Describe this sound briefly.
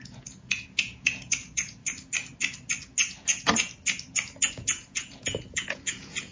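Kitten suckling at a milk bottle's nipple.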